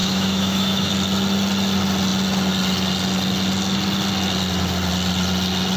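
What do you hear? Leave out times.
CLAAS Crop Tiger tracked combine harvester running steadily as it cuts and threshes paddy: an even, unbroken diesel engine hum with machinery noise over it.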